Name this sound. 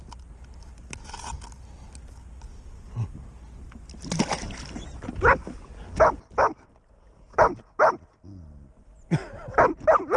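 dog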